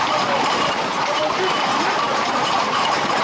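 Hooves of Camargue horses and bulls moving together on a paved street, under a steady noise of crowd voices.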